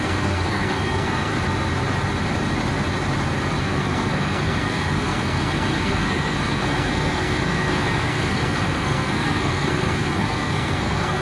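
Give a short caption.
Fischer & Krecke gearless flexographic printing press running, a loud steady machine drone with a few faint steady tones above it.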